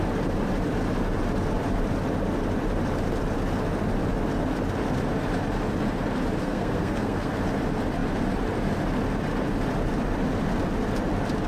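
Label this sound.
forage chopper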